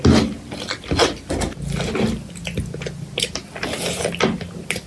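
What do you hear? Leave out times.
Close-miked eating of chicken liver curry with rice by hand: wet chewing with crunching bites and many sharp mouth clicks.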